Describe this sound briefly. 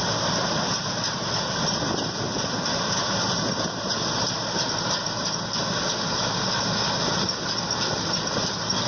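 Gleaner C2 self-propelled combine running as it harvests soybeans.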